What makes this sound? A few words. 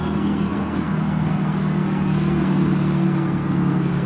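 motor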